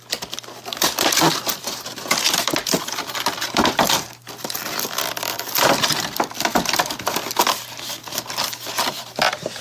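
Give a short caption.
Cardboard doll box and its clear plastic window packaging being handled and opened: crinkling and rustling in irregular spells, with sharp clicks and knocks from handling.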